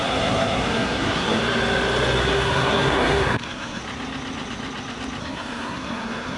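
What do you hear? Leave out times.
DAF heavy tractor unit hauling a loaded low-loader, its diesel engine running at slow manoeuvring speed behind an escort van and growing louder as it approaches.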